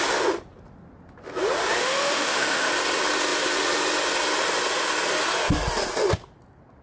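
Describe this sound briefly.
Cordless electric chainsaw running .404 chain on a 36-inch bar, cutting through a big log with a steady motor whine and chain noise.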